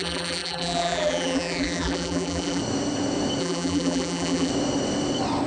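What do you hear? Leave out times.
2011 Haas ST-10T CNC lathe spindle spinning down from its 6,000 RPM maximum.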